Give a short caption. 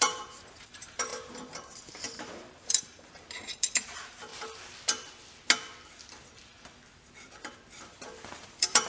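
Irregular metallic clicks and taps from a long hex driver turning and seating in the clamp bolts of a driveshaft center-support bearing carrier while the bolts are snugged down alternately, side to side. The clicks come in small clusters.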